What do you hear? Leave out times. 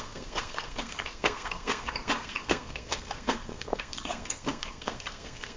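Close-miked wet chewing and mouth clicks of a person eating braised kimchi with pork belly and rice.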